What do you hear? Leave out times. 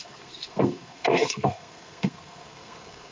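Metal spoon scraping and tapping while cake batter is spooned into foil baking cups on a baking tray: scattered soft clicks, scrapes and foil crinkles.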